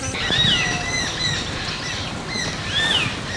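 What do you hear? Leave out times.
Wild outdoor ambience.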